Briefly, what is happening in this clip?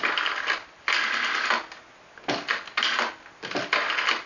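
Black desk telephone's rotary dial being dialed digit after digit.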